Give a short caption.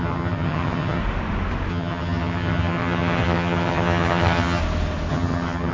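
Road traffic on a multi-lane highway: cars, a minivan and a motorbike passing, with engine hum and tyre rush.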